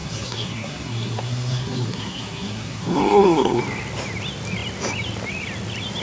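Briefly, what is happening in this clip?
Birds chirping in the background.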